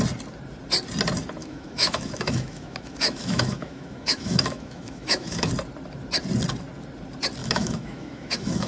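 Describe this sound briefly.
Steel scriber scratching lines into a blackened metal plate clamped in a brass holder.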